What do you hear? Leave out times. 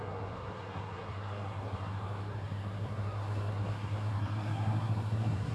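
Freight cars rolling past with clickety-clack over the rail joints and some high wheel squeal.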